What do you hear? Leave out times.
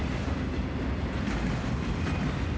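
Freight cars of a mixed freight train rolling past: a steady low rumble of wheels on rail with scattered clicks over the rail joints.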